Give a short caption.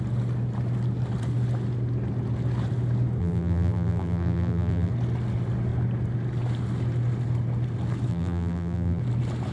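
Motorboat engine running steadily, a low even hum, with wind noise on the microphone.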